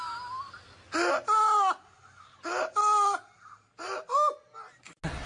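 A person shrieking with laughter in three high-pitched, gasping bursts, each a short burst that ends in a held note.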